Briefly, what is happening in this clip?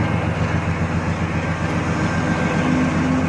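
Blue Tiger diesel-electric locomotive's 16-cylinder diesel engine pulling away under load: a loud, steady drone with an even, fast throb, alongside a whistle.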